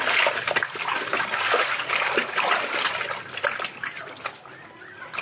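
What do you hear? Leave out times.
Water sloshing and splashing in a plastic basin as clothes are rubbed and swished by hand in soapy water, in uneven bursts.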